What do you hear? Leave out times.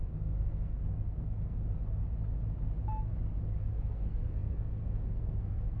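Volvo FH 460 truck cruising, heard from inside the cab: the steady low drone of its six-cylinder diesel engine under road noise, unchanging throughout.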